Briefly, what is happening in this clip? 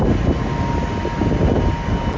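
Wind buffeting the microphone on the open deck of a moving passenger ferry.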